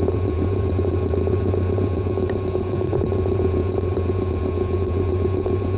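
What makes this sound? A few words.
hard drive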